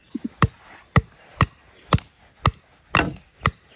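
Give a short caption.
Wooden stakes being driven into forest ground with a piece of wood used as a mallet.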